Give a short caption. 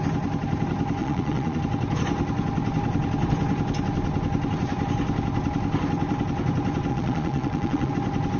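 Engine of a drum-type concrete mixer running steadily as it turns a batch of footing concrete, with a few faint clicks from time to time.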